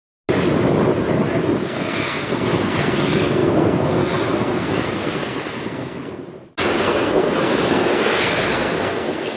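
Sea and wind noise from a moving boat: a steady rush of waves with wind buffeting the microphone. It starts about half a second in, fades and cuts off abruptly about two-thirds through, then starts again and fades near the end.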